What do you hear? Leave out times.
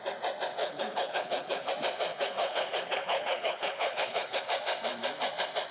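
HO scale model train running, heard from a flatcar riding in the train.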